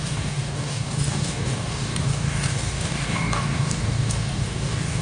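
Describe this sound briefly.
Outdoor background noise.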